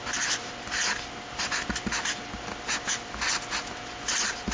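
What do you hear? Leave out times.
Hand-writing strokes on a writing surface: many short scratchy strokes in quick runs with brief pauses, over a faint steady hum.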